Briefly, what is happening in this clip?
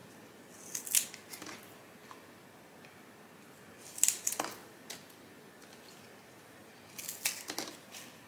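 Pruning snips cutting through the leaf stalks of philodendron stem cuttings.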